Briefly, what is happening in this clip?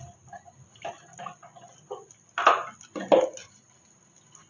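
Potato spring rolls deep-frying in a wok of hot oil, the oil sizzling.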